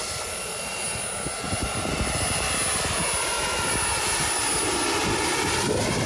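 Turbine-powered model helicopter, a Vario Hughes 500 with a JetCat PHT 3 turbine, flying past: a steady turbine whine with rotor noise, its pitch dipping and rising again as it passes close about four to six seconds in.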